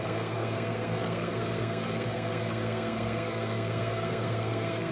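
Concrete paving machine running: a steady low engine drone with a constant hiss, unchanging throughout.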